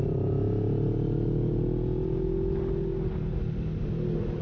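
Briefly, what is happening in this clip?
CFMoto 400NK motorcycle's parallel-twin engine running under way, heard from the rider's position.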